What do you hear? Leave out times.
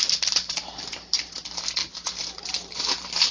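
Foil wrapper of a Panini Prizm baseball card pack crinkling and crackling as fingers twist and pull at it to tear it open; the wrapper is stubborn and hard to open. A few light clicks come first.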